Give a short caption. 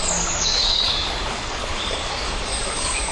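Nature soundscape: birds chirping in short, scattered calls over a steady soft hiss.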